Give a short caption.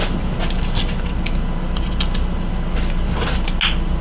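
Light plastic clicks and ticks from handling memory cards and a small action camera on a desk.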